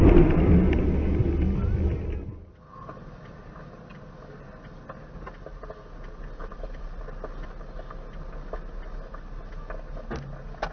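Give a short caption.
Loud road and engine rumble picked up by a dashcam in a moving car.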